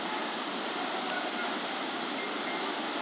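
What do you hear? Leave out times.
Steady rushing of a swollen, muddy river in flood.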